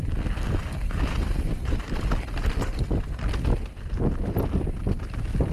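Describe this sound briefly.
Mountain bike descending fast over a rough gravel and dirt trail: the tyres rumble over the loose surface and the bike rattles and clatters with many small knocks, under heavy wind buffeting on the microphone.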